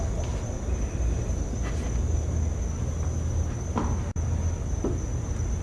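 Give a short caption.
Crickets chirping in a steady, unbroken high trill, with a few faint soft taps and rustles.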